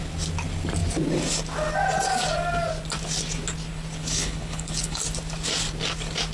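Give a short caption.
Close-up eating sounds: fingers mixing rice and curry on a steel plate, with chewing and small mouth clicks throughout.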